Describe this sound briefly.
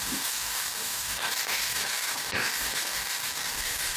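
Chicken curry sizzling in hot oil and masala in a pan, stirred with a wooden spatula.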